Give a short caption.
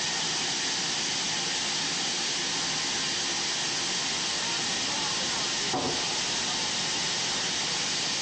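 Large sawmill band saw running and cutting lengthwise through a thick log, a steady loud hiss of the blade in the wood. One sharp click late on.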